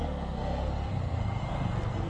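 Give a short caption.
Motorcycle engine running at low road speed, heard from the rider's seat along with road and wind noise on the helmet microphone.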